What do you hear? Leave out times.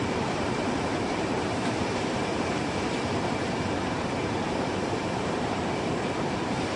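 Class 03 diesel shunter's Gardner eight-cylinder engine running steadily close by, with a steady high whine running through it.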